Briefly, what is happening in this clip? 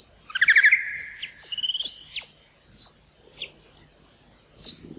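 Bat vocalizations from an ultrasonic recording slowed down into human hearing range: a string of short, sharp chirps, each falling in pitch.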